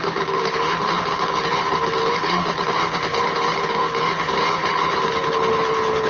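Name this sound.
snowmobile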